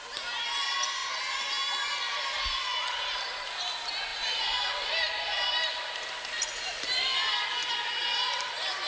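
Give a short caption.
A basketball being dribbled on a hardwood gym court, with short low thuds. Voices of players and spectators call out in the hall throughout.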